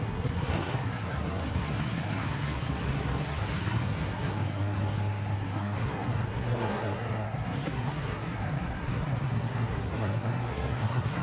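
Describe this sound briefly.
Roots-supercharged V8 with an 8-71 blower, in a drag-built first-gen Camaro, idling loudly with a heavy big-cam lope.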